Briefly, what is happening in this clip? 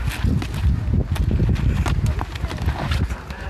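Padded practice swords knocking against each other and a round shield in sparring: sharp, irregular knocks scattered throughout, with footsteps scuffing on dry ground over a constant low rumble.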